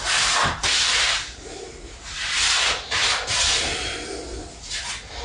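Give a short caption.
A man's faint breathing as he recovers from hard exercise.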